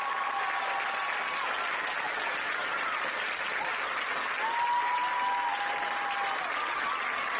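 Audience applauding and cheering, with drawn-out whoops rising above the clapping. A few low thumps come in near the end.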